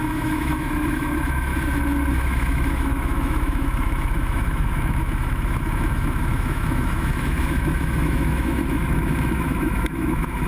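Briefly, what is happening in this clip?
Motorcycle engine running at road speed under a deep rumble of wind and road noise, its note drifting gently up and down with throttle.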